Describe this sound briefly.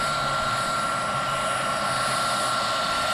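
Giant-scale radio-controlled EC-145 model helicopter's turbine engine whining steadily over its rotor noise.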